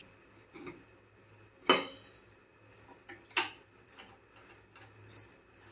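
Scattered clacks and knocks as the grinding-stone roller assembly of a vertical wet grinder is lowered into its stainless steel drum and fitted onto the centre shaft. The loudest knock comes about two seconds in and a second strong one about a second and a half later, with lighter clicks between.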